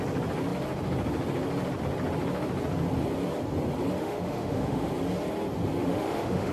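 Many car engines revving hard together at high rpm in a mass burnout, with spinning tyres, making a dense, steady roar.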